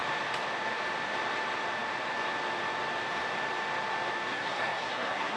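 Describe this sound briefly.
ACER Dynamic 29 x 60 engine lathe running under power, its 15 HP main drive and headstock gearing giving a steady mechanical noise with an even high whine over it.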